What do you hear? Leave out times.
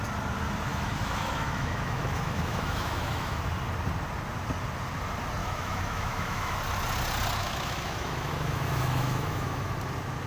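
Steady rumble of road traffic.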